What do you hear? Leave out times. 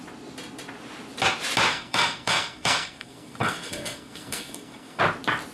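Hammer tapping nails into wooden boards to start them: four quick strikes, a pause.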